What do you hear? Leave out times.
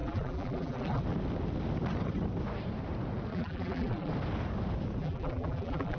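Strong wind buffeting the microphone: a loud, unbroken rush of noise, heaviest in the low end.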